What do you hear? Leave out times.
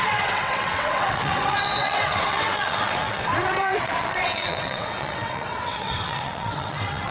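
Indoor volleyball play in a large, echoing hall: the ball struck several times, sharp and separate, amid the voices of players and spectators.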